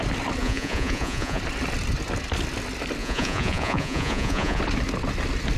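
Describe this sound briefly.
Mountain bike riding down a rough dirt trail: constant rattling and knocks from the bike over the ground, with a low rumble and a steady buzz that comes and goes.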